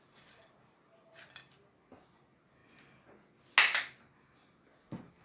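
Kitchenware being handled on a counter: a few light clicks and knocks, one sharp clatter about three and a half seconds in, and a duller thump a second later.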